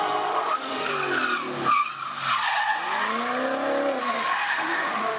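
Drift car sliding sideways with its tyres squealing and smoking, the engine revs falling away, then rising and dropping again as the driver works the throttle through the slide.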